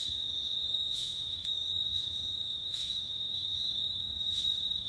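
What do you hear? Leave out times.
Crickets trilling in a steady, continuous high-pitched chorus, with faint scattered clicks.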